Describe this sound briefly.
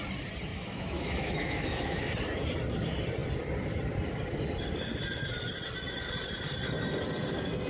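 Bulleid light pacific steam locomotive No. 34070 drawing into the station and passing close by with a rush of steam and rail noise, loudest as it goes past. Its coaches follow, with a high, steady squeal of brakes and wheels as the train slows along the platform.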